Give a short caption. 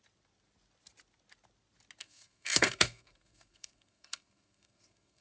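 Small plastic and metal clicks and taps from a Sony WM-EX900 cassette Walkman's middle frame being pressed back into place by hand.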